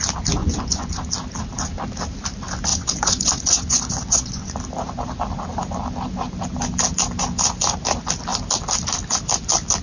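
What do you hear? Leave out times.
Two rabbits munching leafy greens.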